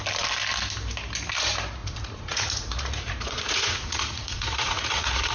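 A plastic seasoning-mix sachet crinkling in the hands as it is squeezed and shaken out into a bowl of marinade, in irregular bursts.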